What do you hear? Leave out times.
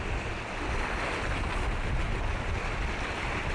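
Wind buffeting the microphone outdoors by the water: a heavy, uneven low rumble with a hiss that swells in gusts. No engine note or other distinct sound stands out.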